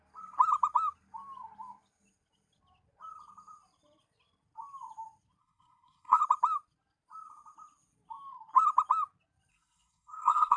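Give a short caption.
Zebra dove (perkutut) cooing.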